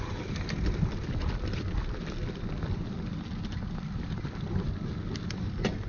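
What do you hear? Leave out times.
Mountain bike riding a dirt singletrack: wind buffeting the camera's microphone over the rumble of tyres on dirt, with a few sharp clicks from the bike.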